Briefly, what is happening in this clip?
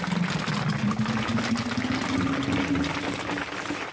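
Hand-worked rope-and-stick butter churn: the churning stick twirls back and forth in the pot as the rope is pulled, a rapid run of knocks and swishes.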